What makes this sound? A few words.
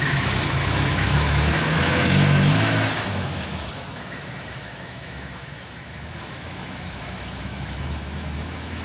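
vehicle engine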